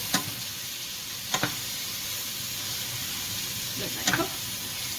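Chicken and spices frying in a pan, sizzling steadily as a wooden spatula stirs them, with three short knocks and scrapes of the spatula against the pan.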